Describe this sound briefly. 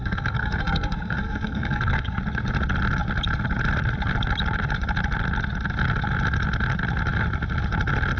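Dirt-track race car's engine running loud, heard from inside the cockpit.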